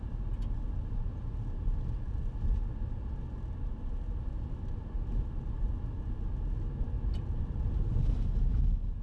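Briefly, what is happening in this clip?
Vehicle driving on a dirt road, heard from inside the cabin: a steady low rumble of engine and tyres on gravel, with a few faint clicks.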